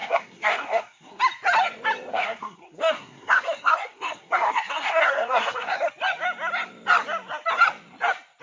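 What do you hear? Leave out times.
Several dogs barking rapidly and almost without let-up, the barks overlapping, as they mob and bite at a python they have cornered.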